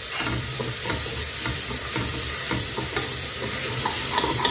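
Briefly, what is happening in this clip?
Carrots and onions frying in hot oil in an aluminium pressure-cooker pot while a plastic spoon stirs them: a steady sizzle with the spoon scraping against the pot.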